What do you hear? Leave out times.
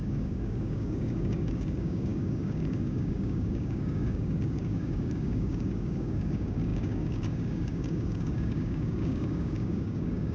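Cabin noise of a Boeing 737-700 taxiing: the steady low rumble of its CFM56 turbofan engines at taxi power.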